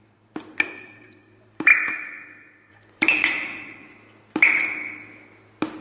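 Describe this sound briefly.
Water drops dripping one after another, each landing as a sharp click with a short ringing ping that dies away.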